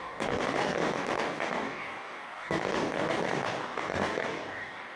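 Aerial fireworks display: two rapid volleys of sharp shell-burst reports, the first starting about half a second in and the second near the middle, each a quick string of bangs that fades away.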